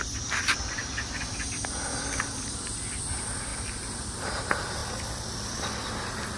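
Insects chirring in a steady, high, continuous buzz over a low rumble, with a few sharp clicks near the start and one more at about four and a half seconds.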